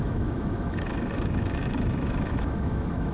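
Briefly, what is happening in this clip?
Slow-moving Union Pacific freight train of tank cars rolling past: a steady low rumble of wheels on rail.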